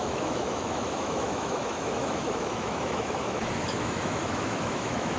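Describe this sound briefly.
Small rocky creek rushing over boulders and low cascades, giving a steady, even rush of water.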